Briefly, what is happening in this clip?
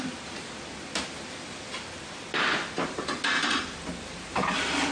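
Small stacked plates clinking and clattering against each other and the wooden shelf as they are handled, in about six short bursts with quiet pauses between.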